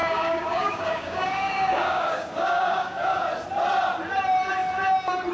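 A marching crowd of protesters chanting slogans together, many voices in repeated shouted phrases.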